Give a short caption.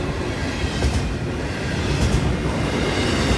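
Double-stack intermodal freight train rolling past steadily, the container cars' wheels rumbling and clacking over the rails.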